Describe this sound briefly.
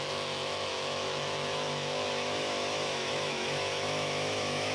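Mini modified pulling tractor's supercharged engine at full throttle on a pull.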